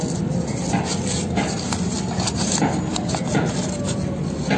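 Light rustling and small scattered clicks of a hand handling a paper banknote and debris in a hollow plastic toy-car body, over a steady low hum.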